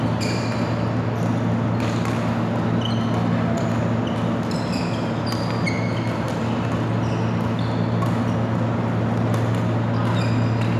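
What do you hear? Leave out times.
Badminton rallies: sharp cracks of rackets hitting shuttlecocks at irregular intervals, mixed with short high squeaks of court shoes on the floor, over a steady low hum.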